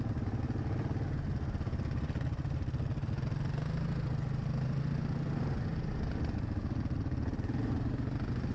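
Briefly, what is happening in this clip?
ATV engine running steadily at low trail speed, its pitch rising and falling a little with the throttle.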